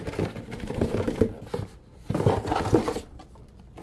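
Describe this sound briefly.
Paper and cardboard packaging being handled, rustling and crinkling in a few bursts, with a few sharp taps in between.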